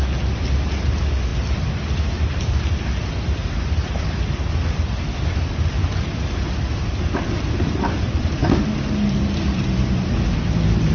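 Steady rain falling on foliage and track ballast. From about eight and a half seconds in, the low, steady hum of a diesel locomotive engine joins it, growing a little louder.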